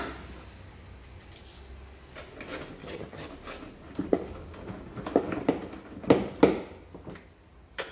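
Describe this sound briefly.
Hand tools working on a scooter's plastic body panels: scattered knocks and clicks.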